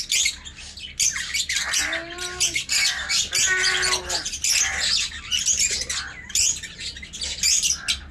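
Pet green parakeets squawking and chirping in a rapid run of short, harsh calls, with two short lower, voice-like calls about two and four seconds in.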